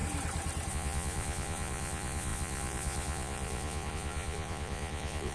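Small inboard engine of an outrigger bangka running steadily under way, a fast, even chugging beat, with a steady hiss of wind and water over it.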